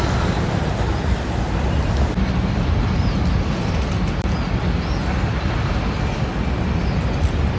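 Steady low rumble of a large motor yacht manoeuvring stern-first to dock, with a few faint high chirps in the middle.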